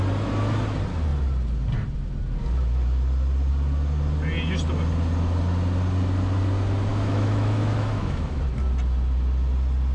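The 1962 Amphicar 770's rear-mounted Triumph 1147 cc four-cylinder engine running under load as the car is driven, heard from inside the open cabin. Its low note shifts about one to two seconds in and again near the end.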